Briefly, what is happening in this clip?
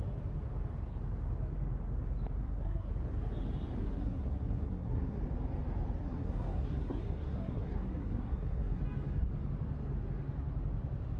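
Street traffic.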